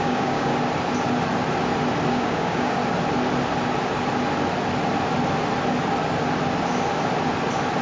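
Steady hiss with a low, even hum: room noise like a running fan, unchanging throughout.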